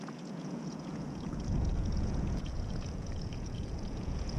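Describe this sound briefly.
Two pejerrey frying in oil in a pan over a wood fire, a steady sizzle.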